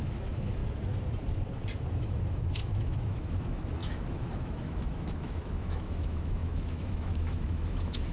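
A steady low outdoor rumble with a few short, faint clicks scattered through it.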